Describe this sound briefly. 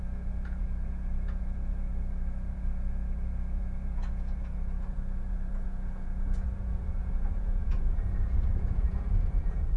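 Low steady rumble and hum of a Solaris Tramino S105p tram heard from its cab.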